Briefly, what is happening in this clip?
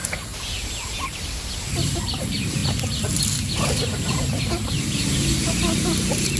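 Backyard chickens clucking as they forage, with short high peeps from chicks.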